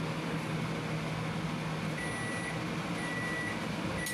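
Microwave oven running with a low hum that stops about two seconds in, then three long beeps about a second apart: its end-of-cycle signal that the heating is done. A single sharp click comes near the end.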